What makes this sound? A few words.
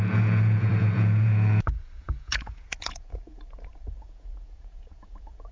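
drone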